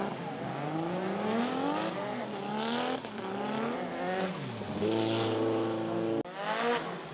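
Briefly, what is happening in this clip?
Drift cars' engines revving hard up and down as they slide through corners on wet tarmac, the pitch sawing with each stab of the throttle.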